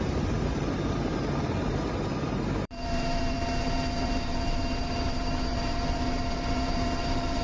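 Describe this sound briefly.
Steady drone of an aircraft's engine and rotor heard from inside the cabin.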